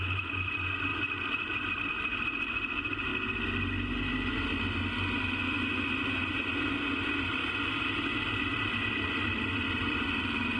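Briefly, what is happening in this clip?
Motorcycle engine running as the bike rides along, its pitch rising and falling again and again as the rider accelerates and eases off, with a steady high whine above the engine note.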